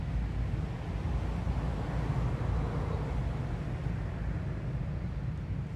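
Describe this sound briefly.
Steady low rumble with a faint hiss above it, with no distinct pitched sound or clicks.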